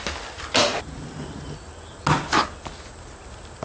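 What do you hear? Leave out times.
Hand leatherwork on a stone bench top.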